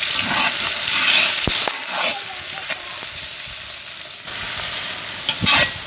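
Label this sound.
frying onions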